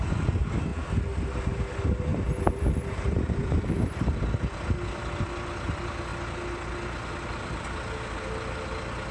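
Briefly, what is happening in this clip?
Truck engine running, heard from inside the cab.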